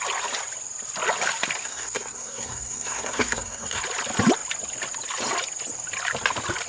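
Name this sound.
water splashing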